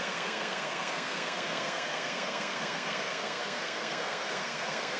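Steady rush of a shallow river running over its rocky bed, an even hiss with no breaks.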